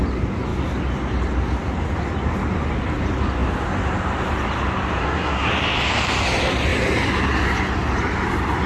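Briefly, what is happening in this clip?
Road traffic beside a footpath: a steady low rumble.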